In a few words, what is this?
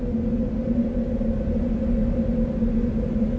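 rumble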